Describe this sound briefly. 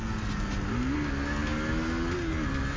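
KTM RC 390's single-cylinder engine under way.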